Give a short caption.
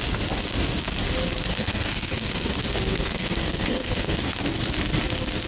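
Thick A5 Kobe beef loin steak searing on a steel teppanyaki griddle: a steady sizzling hiss of spitting fat.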